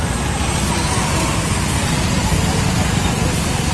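Street traffic noise: a steady low rumble of scooters and motorcycles passing.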